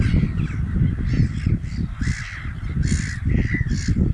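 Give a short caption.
A large flock of gulls calling continuously, many short overlapping cries at once, as they feed along a fresh plough furrow.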